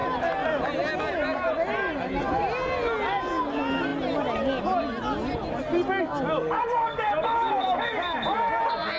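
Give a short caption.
Crowd of spectators chattering, many voices talking over one another without a break.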